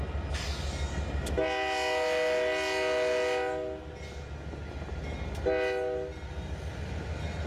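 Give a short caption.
Union Pacific freight train's lead GE Dash 9 diesel locomotive sounding its air horn in the grade-crossing pattern: two long blasts, one short.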